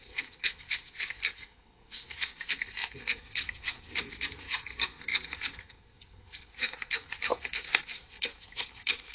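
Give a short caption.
Plastic trigger spray bottle squeezed over and over, misting water onto soil in coir seed pots.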